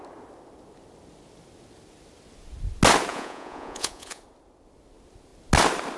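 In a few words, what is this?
shotgun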